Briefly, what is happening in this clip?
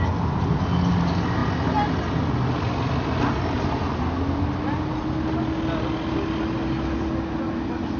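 Town-centre traffic: car engines and road noise around a square.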